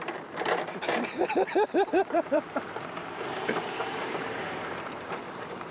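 A few rattling knocks, then a quick run of about seven short rising-and-falling laughing syllables from a person, followed by the steady rush of a go-kart's tyres rolling over asphalt as it is towed by chain behind a bicycle.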